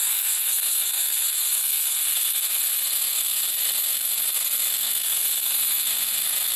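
Compressed air hissing loudly from an air blow gun through a small LEGO double-action piston engine, with a fine rapid rattle from the engine running flat out on high air pressure.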